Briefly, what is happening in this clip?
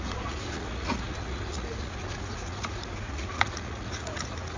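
Handling noise as the metal top cap is worked back onto a fabric-covered portable speaker: a few sharp clicks.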